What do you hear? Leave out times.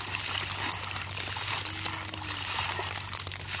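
Hand hoes slapping, scraping and churning through waterlogged paddy mud, with splashes and squelches, over a steady low hum.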